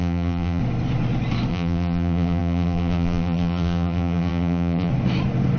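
Mercedes-Benz Citaro city bus's rear-mounted engine idling steadily while the bus stands at a stop: a loud, even low hum, with a few faint ticks over it.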